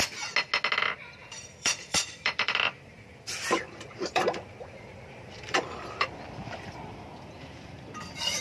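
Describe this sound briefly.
Hand hammer striking a steel billhook blade on a steel post anvil: sharp, ringing metallic clinks.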